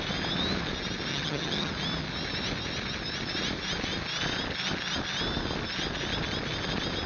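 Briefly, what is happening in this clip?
Quadcopter's electric motors and propellers heard from its onboard camera: a steady buzz with several whining tones that drift up and down as the throttle changes, over a rush of wind and prop wash.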